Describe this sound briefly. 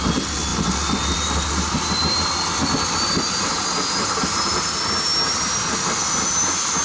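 Home-built turbocharger jet engine spooling up, its blower-assisted start turning the rotor ever faster.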